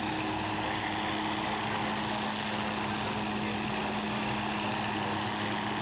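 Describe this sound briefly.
MD 500 light turbine helicopter hovering low, its engine and rotors running at a steady pitch and level.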